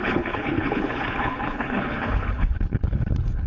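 Muffled hum of a boat motor running, heard through the water by an underwater camera, with a low rumble that grows stronger a little past halfway.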